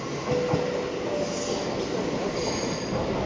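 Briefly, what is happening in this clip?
JR Central electric commuter trains running through a station. Wheels click over rail joints early on, and the low electric hum of the traction motors shifts pitch in steps. Brief high wheel squeals come a few times.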